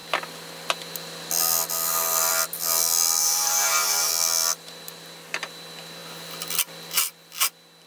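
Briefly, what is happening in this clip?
Wood lathe running with a steady hum while a turning tool scrapes and cuts the face of a spinning wood-and-resin blank.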